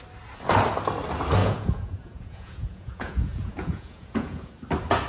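A series of irregular knocks and thumps, about six, over a low rumble of wind on the microphone.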